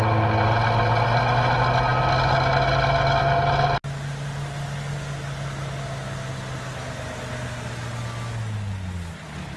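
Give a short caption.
1942 Diamond T 980 wrecker's engine running as the truck drives, heard close up, its pitch rising and falling several times.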